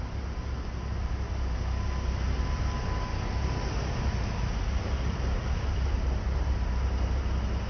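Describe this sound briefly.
Road traffic noise picked up by a camera on a moving bicycle: a steady low rumble of passing cars and vans.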